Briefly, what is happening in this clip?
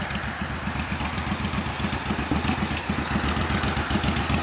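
2006 Suzuki Boulevard C90T's 1500 cc V-twin engine running at low speed, with an even, pulsing beat. It grows louder as the bike rolls up close and slows to a stop.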